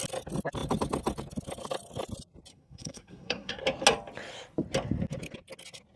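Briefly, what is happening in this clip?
Tools working on a truck's shock absorber mounting bolt.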